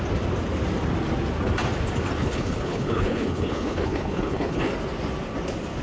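A train running on the rails: a steady low rumble with a few sharp clicks, the clearest about two seconds in.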